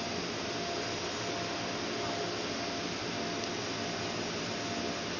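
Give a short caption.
A steady, even rushing noise like a running blower, with a faint high hum that comes and goes.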